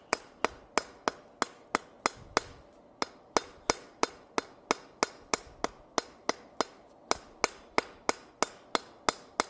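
Hand hammer striking a hot steel rivet on the anvil, peening it down to join the halves of a pair of blacksmith tongs. The light, even blows come about three or four a second, each with a short metallic ring.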